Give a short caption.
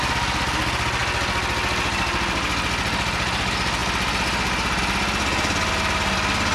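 Engine of an MT8-070 Mini two-wheel walking tractor running steadily while ploughing.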